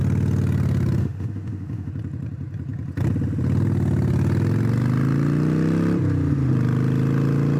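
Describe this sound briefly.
2017 Harley-Davidson Iron 883 Sportster's air-cooled 883 cc V-twin in Stage 1 tune, with Vance & Hines Shortshots exhaust, Fuel Pak FP3 and a cold air intake.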